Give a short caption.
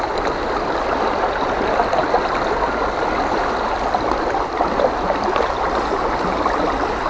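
Shallow river running steadily over a stony bed.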